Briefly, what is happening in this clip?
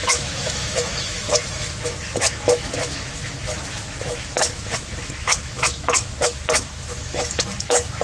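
Spice paste sizzling in hot oil in an aluminium pot while a metal spoon stirs it, clinking and scraping against the pot.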